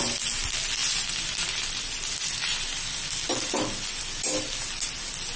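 Rice-flour roti sizzling in oil on a hot tawa: the sizzle jumps up suddenly just after the start as the roti is turned over onto its oiled side, then runs steadily, with a few short knocks, the sharpest a little past the middle.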